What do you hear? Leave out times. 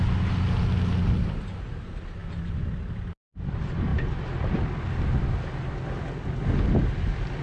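Boat motor running steadily during a beach launch through the surf, with wind buffeting the microphone and waves washing.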